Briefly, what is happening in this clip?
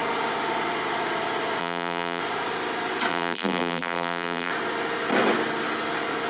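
Piling rig's hammer driving a steel I-beam into the ground, over the steady hum of the rig's engine.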